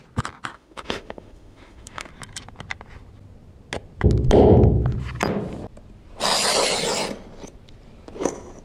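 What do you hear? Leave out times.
Blows struck on a snap-setting punch, setting metal snap buttons into leather on a hard block. A rapid run of strikes comes first. Heavier single blows follow in small groups, with pauses between.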